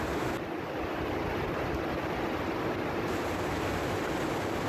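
Steady rushing of a mountain stream flowing over rocks and boulders.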